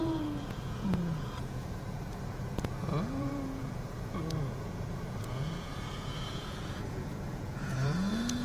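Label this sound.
human voice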